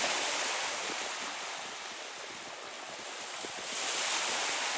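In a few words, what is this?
waves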